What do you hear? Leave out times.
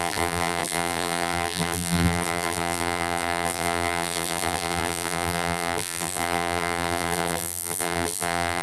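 A plastic courier mailer crinkles and rustles as it is torn open and unpacked, with scattered knocks and clicks as the items are handled. A steady fan hum runs underneath.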